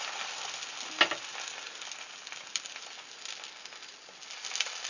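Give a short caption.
A buttered bread sandwich sizzling steadily on a hot grill pan, its buttered side freshly turned down onto the pan.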